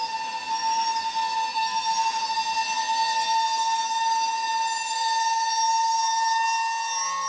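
Freight train tank-car wheels squealing against the rails as the cars roll past: one steady, high-pitched squeal with thinner, higher squealing tones above it, over the low rumble of the cars.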